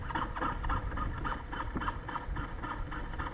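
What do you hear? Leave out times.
Jeweller's saw cutting through metal plate by hand: a couple of short strokes.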